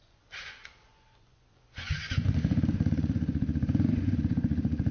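Vespa GTS 300's single-cylinder four-stroke engine cranks briefly and catches about one and a half seconds in, then idles with a fast, even, bassy exhaust beat through a Remus exhaust with its silencer insert removed.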